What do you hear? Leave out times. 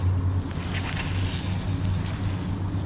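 Boat motor running steadily.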